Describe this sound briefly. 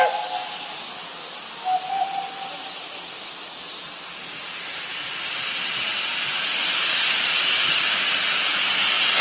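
BR Standard Britannia class 4-6-2 steam locomotive, 70013 Oliver Cromwell, getting under way.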